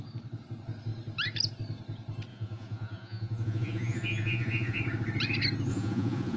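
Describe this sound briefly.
A baby macaque gives repeated short, very high-pitched squeals over the low drone of a motor vehicle engine.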